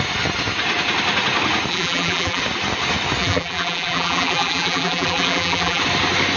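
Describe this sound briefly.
Sawmill bandsaw running steadily, its blade cutting through an acacia log, over a constant machine drone.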